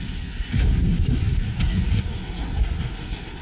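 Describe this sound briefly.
Pickup truck engine running as it pulls the empty boat trailer up the launch ramp.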